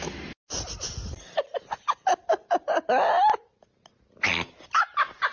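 A cat giving a quick run of short, pitched cries that sound like laughing, ending in one longer drawn-out cry; after a pause of about a second come a few more short cries.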